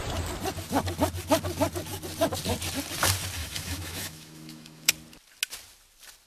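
Folding hand saw cutting through a thin green sapling near its base: a quick run of rasping back-and-forth strokes. Then it goes quieter, with a single sharp click.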